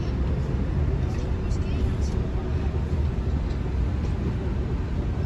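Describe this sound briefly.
Inside a bus cabin as it pulls away and drives on: a steady low rumble of engine and road noise.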